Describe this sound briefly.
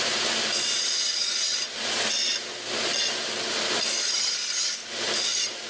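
Belt sander grinding the edges of a small 1/8-inch steel plate to remove bandsaw burrs.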